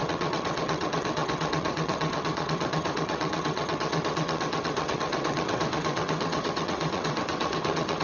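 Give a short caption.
CNY portable computerised embroidery machine stitching a design at speed: a fast, even run of needle strokes over a steady motor whine. It runs smoothly, with the upper thread no longer breaking after repair.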